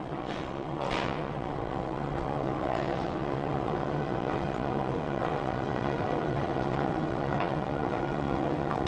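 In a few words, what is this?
subway train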